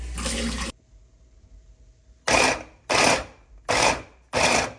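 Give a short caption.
Electric food chopper grinding bacon.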